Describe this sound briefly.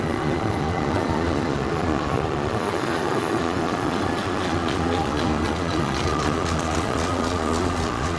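Trams running along street tracks, a steady rumble of wheels and motors mixed with city traffic.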